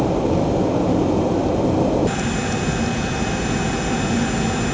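Steady engine and airflow noise of a turbofan jet airliner in flight, heard from inside the cabin. About two seconds in the sound changes abruptly, as at a cut between recordings, and a thin high whine runs through the rest.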